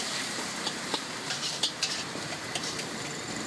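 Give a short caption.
Metal ladle scraping and clacking against a steel wok as noodles and greens are stir-fried, over steady sizzling, with many quick sharp clinks.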